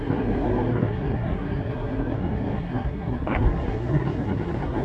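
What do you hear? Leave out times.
Wind buffeting the microphone over the steady rush of the Niagara River's whitewater rapids: a continuous low rumble and hiss.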